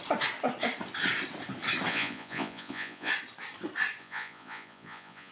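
Two small dogs play-fighting, making a quick run of short, irregular dog noises that die away over the last second or so.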